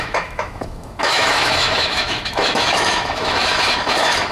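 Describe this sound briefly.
Steel chassis jig rolling on caster wheels across rough asphalt, its loose hub and rotor assemblies clinking and rattling.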